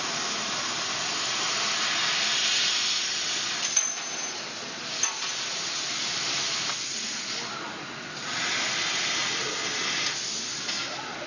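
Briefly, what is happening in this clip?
SZL1-1325M laser cutting machine cutting thin sheet metal: a steady hiss of assist gas and cutting at the nozzle.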